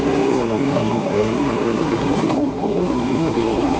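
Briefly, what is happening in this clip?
Forklift engine running as the truck is driven and worked: its speed rises and falls repeatedly.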